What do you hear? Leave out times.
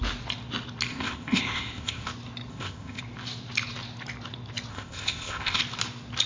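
Close-miked chewing of food, with scattered small crunches and mouth clicks over a faint steady low hum.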